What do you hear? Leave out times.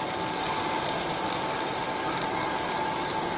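Raw pork belly sizzling on a hot slotted steel grill plate.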